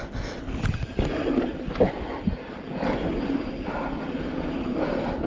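Mountain bike rolling fast over a dirt singletrack: tyre noise on the trail, with irregular knocks and rattles from the bike over bumps and roots.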